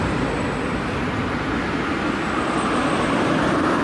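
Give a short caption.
A convoy of emergency vehicles (fire engines, vans and ambulances) drives past one after another. Their diesel engines run steadily and the tyres hiss on the road, with no sirens sounding.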